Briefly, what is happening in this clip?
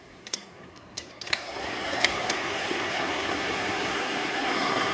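Film projector starting up: a few sharp clicks.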